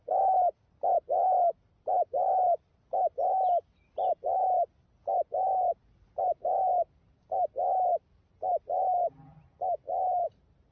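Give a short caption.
Decoy spotted dove giving its rapid display coo (the 'rù').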